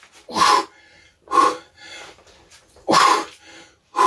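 A man's hard, forceful breaths of effort during a set of incline dumbbell flies: three loud, sharp exhalations about a second or more apart, with fainter breaths between, one with each repetition.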